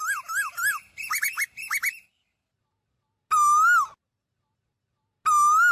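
Asian koel calling: a fast run of short rising whistled notes that lasts about two seconds, then, after a pause, single calls about two seconds apart, each rising and then dipping.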